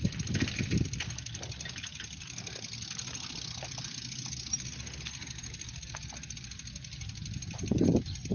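Bicycle rear freewheel hub ticking quickly and evenly as the bike is walked along, the wheel turning without pedalling. A low rumble on the microphone comes about half a second in and again, louder, near the end.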